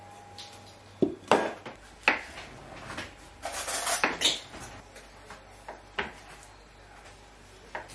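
Chef's knife cutting through mushrooms and mozzarella and knocking on a wooden chopping board: a few sharp knocks, a busier run of cuts about three and a half seconds in, then scattered taps.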